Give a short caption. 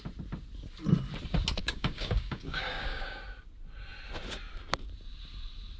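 Handling noise from an engine oil dipstick being wiped with paper and turned in the hands.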